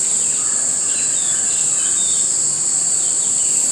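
Steady high-pitched drone of insects such as crickets, with faint short falling chirps scattered through it.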